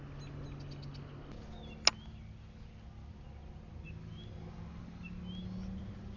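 Baitcasting reel (Mach Speed Spool) being cranked on a retrieve, its gears giving a steady low whir that slowly rises in pitch in the second half. There is one sharp click about two seconds in.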